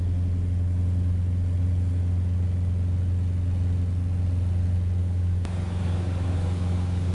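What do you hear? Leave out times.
Single-engine Cessna Cardinal's piston engine and propeller at takeoff power, heard from inside the cabin as a loud, steady drone during the takeoff roll.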